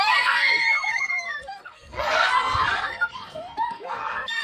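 Young children squealing and shrieking with laughter in play, in two main bursts with more squeals near the end.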